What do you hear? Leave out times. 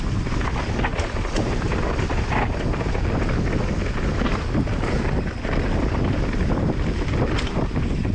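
Wind buffeting the microphone of a camera mounted on a descending mountain bike, over the rumble of knobby tyres rolling on a dirt, grass and leaf-litter trail. Frequent short clicks and rattles come from the bike over rough ground.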